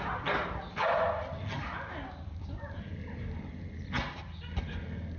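A dog barking several times in short sharp barks, the loudest about half a second in.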